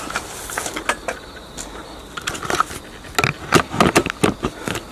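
Handling noise from a camera being carried and set down: a quick run of sharp clicks and knocks about three and a half to five seconds in, after a few seconds of faint hiss.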